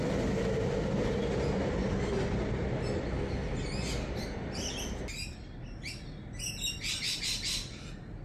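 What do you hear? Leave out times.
Birds chirping in short scattered bursts over a passing vehicle's rumble.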